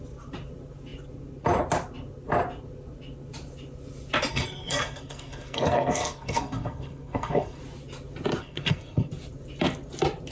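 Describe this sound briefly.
A metal spoon tapping, clinking and scraping against a mixing bowl while stirring thick pumpkin pie filling.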